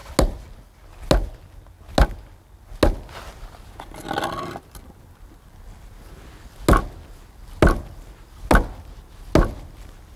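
Mallet striking a thermal bluestone paver: nine sharp taps a little under a second apart, four, then a pause, then five more, knocking the high side of the stone down into its compacted stone-dust bed to bring it level.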